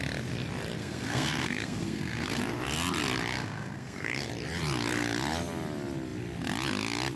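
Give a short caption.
Motocross dirt bikes racing over the jumps of a dirt track, their engines revving up and dropping back again and again as the riders work the throttle, with bikes overlapping as one passes and the next comes on.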